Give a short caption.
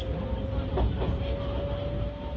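E651 series electric train heard from inside the passenger car as it pulls away from a station: a steady running rumble under a motor tone that slowly rises in pitch as it gathers speed, with scattered knocks from the wheels on the track.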